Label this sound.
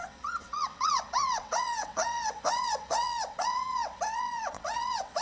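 dog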